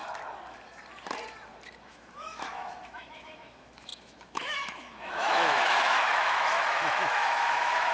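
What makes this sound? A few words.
tennis rally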